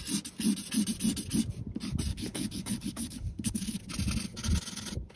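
Felt-tip marker scratching across a sheet of paper as large letters are written, in a run of short, irregular strokes with brief pauses between them.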